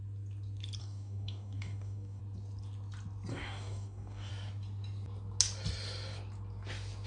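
Raw beef and pork pieces being pushed and arranged by hand in a pot of water: soft wet squishing and small clicks, with a brief louder noise about five and a half seconds in, over a steady low hum.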